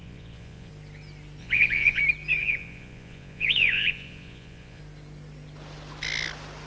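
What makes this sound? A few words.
bird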